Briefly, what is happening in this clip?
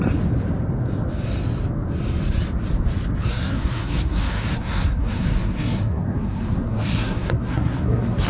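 Rag wiping over the truck's wheel and paint in short, irregular swishing strokes, over a steady low rumble.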